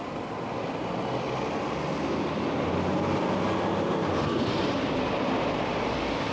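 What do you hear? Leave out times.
A vehicle passing close by on a city street.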